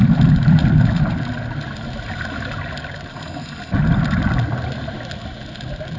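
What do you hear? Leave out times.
Scuba regulator exhaust bubbles heard underwater.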